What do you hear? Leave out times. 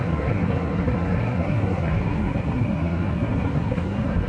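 Steady low rumble of an idling diesel engine, heard from inside a truck cab.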